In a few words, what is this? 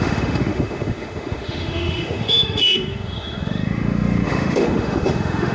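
traffic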